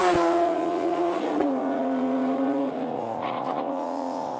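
Race car engine at full throttle, loud, shifting up through the gears on a hill climb, its note dropping sharply at each shift, about every second and a half.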